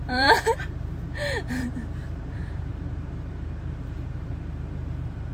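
A woman's brief rising exclamation about half a second in, then a short falling call a second later, both with no words, over the steady low hum of a vehicle's cabin.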